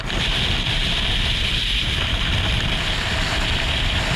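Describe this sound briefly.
Loud, steady rush of freefall wind buffeting a skydiver's camera microphone, with a strong hiss over a low rumble.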